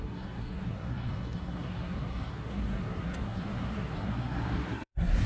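Steady outdoor city ambience with a low hum of road traffic and a click at the start. It cuts off sharply about four and a half seconds in, and louder road and engine rumble from inside a moving camper van takes over.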